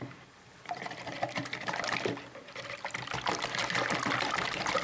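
Wire whisk beating raw goose and hen eggs in a ceramic bowl: a rapid, wet clatter of the whisk against the bowl that starts about half a second in, pauses briefly, then gets faster and louder.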